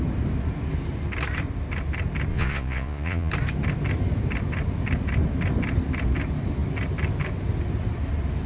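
Camera shutter firing in a continuous burst, about four clicks a second for some six seconds, over a low steady rumble.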